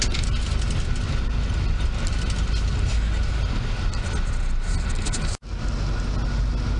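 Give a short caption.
Steady low rumble of a moving bus's engine and road noise heard inside the cabin.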